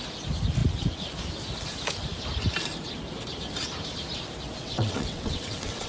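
Small hand hoe scraping and chopping through dry chicken-coop litter and manure, in soft irregular strokes with a few light knocks.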